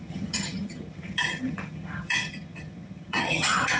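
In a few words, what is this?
cutlery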